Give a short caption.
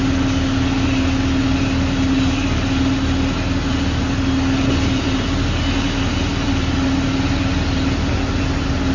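Chrysler 300C engine idling steadily.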